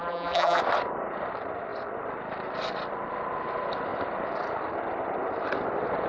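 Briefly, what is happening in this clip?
Honda Navi 110's small single-cylinder engine running under way at town speeds, its note drifting gently up and down, with road and wind noise.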